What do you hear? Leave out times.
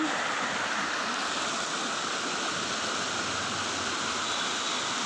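Fast-flowing floodwater rushing over a road, a steady churning rush of water.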